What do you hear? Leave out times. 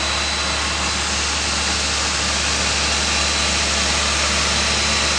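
Electric power saw cutting oak, its pitch dipping and recovering as the blade takes load.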